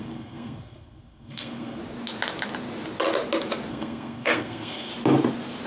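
A string of small, sharp clicks and taps of makeup items being handled and set down, about ten in a few seconds, the loudest a fuller knock near the end.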